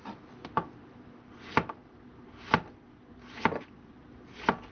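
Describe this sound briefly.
Kitchen knife cutting a yellow summer squash into quarters on a plastic cutting board. Each stroke ends in a sharp knock of the blade on the board.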